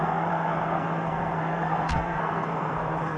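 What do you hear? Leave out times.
Chevrolet Astro van running as it is driven.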